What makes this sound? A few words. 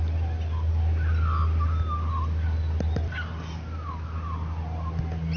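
bird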